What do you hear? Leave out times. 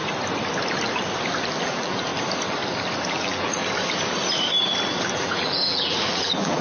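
Steady rush and hiss of water spraying up as a wakeboard and its tow rope cut through floodwater.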